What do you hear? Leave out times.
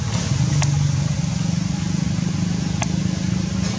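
A motor engine running steadily.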